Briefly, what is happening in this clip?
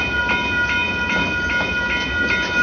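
Freight train of log-laden flat wagons rolling slowly past close by: a low rumble and steady wheel noise with occasional clicks of wheels over rail joints, under a steady high ringing of several tones held throughout.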